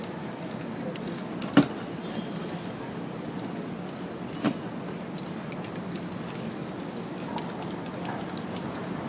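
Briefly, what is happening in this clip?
Aerosol spray-paint cans hissing in short, repeated sprays over steady street background noise.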